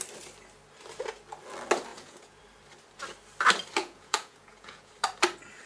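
Plastic ignition coil packs and their cardboard box and tray being handled: a scatter of short sharp clicks and knocks, most of them in the second half, as the tray is slid out and a coil pack is lifted from its row.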